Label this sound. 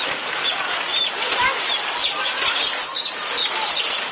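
bird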